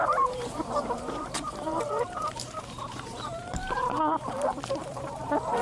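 A flock of hens clucking, many short calls overlapping one another throughout.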